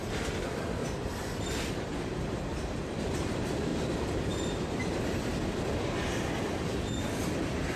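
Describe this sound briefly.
Freight cars of a slow-moving CSX freight train rolling past at close range: a steady rumble of steel wheels on rail, with brief faint wheel squeals here and there.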